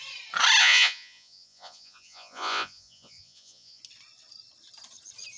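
A parrot giving a loud, harsh squawk about half a second in, then a shorter, weaker squawk about two seconds later.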